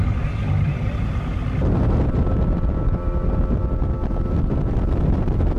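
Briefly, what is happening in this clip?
A motorboat engine running steadily under way, with wind rushing over the microphone. The mix switches abruptly several times between a steady engine drone and mostly wind noise.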